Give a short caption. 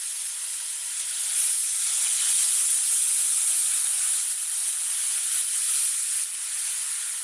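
Seafood sizzling in a hot wok.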